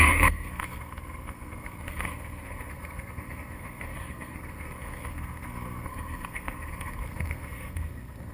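Snowmobile running through deep snow, heard as a low, muffled, steady rumble, after a brief loud burst in the first half-second.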